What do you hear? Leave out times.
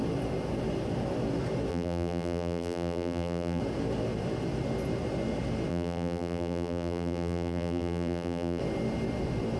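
Cabin noise of an ATR 72-200 turboprop taxiing, heard from inside: the engines and propellers run steadily as a dense drone of several fixed pitches, with a thin steady whine above it.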